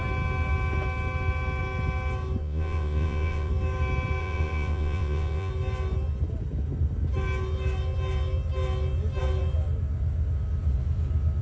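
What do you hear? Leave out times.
Locomotive air horn sounding a multi-note chord.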